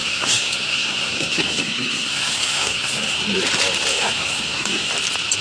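A steady high insect drone with people talking quietly now and then, and a few light clicks.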